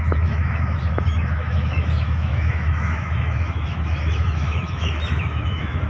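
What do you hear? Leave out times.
Birds calling over a steady low rumble.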